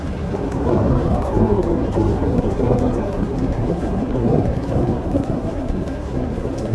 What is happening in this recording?
Sound effects > Natural elements and explosions
RAIN Thunder gutter flowing water drips
Moderate rain on a metal roof recorded from the outside with water drips into puddles and thunder roll recorded with a Zoom H6